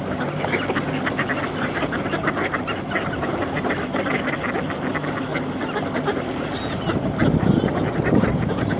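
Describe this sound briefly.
A large flock of mallards quacking and chattering together in a continuous din.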